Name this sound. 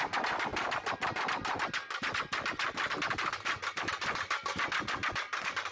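drums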